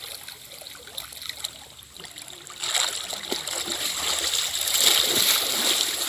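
Water splashing and swirling around a person bathing in a shallow river, dunking her head and thrashing on hands and knees. The splashing grows louder from about two and a half seconds in.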